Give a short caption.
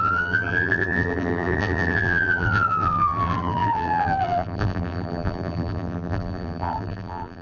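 Police car siren wailing.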